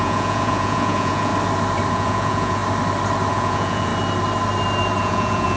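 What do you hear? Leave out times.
Zanussi integrated washing machine in its 800 rpm interim spin, winding down: the motor's whine falls slowly in pitch as the drum slows, over a steady low hum.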